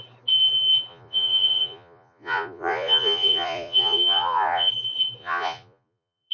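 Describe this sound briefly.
Smoke alarm sounding its three-beep alarm pattern: three sets of three loud, high-pitched beeps.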